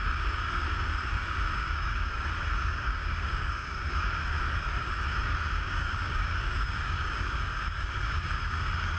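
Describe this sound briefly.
Motorcycle riding at road speed: wind rushing over the bike-mounted microphone with the engine running underneath.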